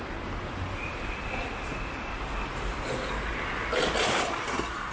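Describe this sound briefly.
Street ambience heard while riding along.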